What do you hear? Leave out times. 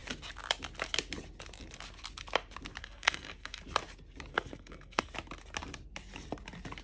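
Inflated latex modelling balloons being twisted and handled by hand: the rubber rubs and squeaks in a dense, irregular run of crackles.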